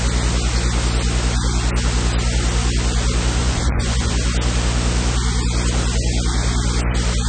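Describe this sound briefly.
Steady static hiss with a low electrical hum underneath, unchanging throughout; no speech comes through.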